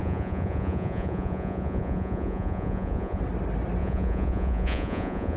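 Steady low rumble and hum inside a Taiwan Railways EMU800 electric multiple unit car, with two short hisses about five seconds in.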